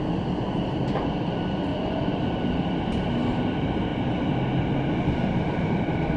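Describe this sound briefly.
Inside a JR East E233-series commuter car running on the line, with a steady rumble and clatter.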